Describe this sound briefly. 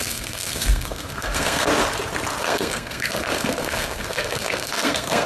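Plastic bag crinkling and crumpling in irregular crackly bursts as hands break it up and pull it out from inside a yarn-wrapped netted vessel. The bag had been the form that the basket was wrapped around.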